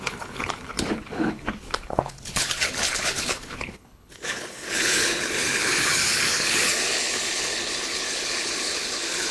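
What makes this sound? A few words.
whipped cream can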